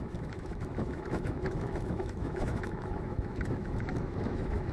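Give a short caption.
Mountain bike riding fast along a dirt and gravel track: tyre noise and wind on the handlebar-mounted camera, growing louder as the bike speeds up, with scattered clicks and rattles from the bike over the rough surface.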